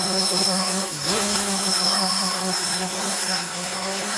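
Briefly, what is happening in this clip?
DJI Phantom 4 Pro quadcopter hovering low, its propellers giving a steady buzzing drone with a thin high whine on top. The pitch dips and swings a few times as the drone corrects its position.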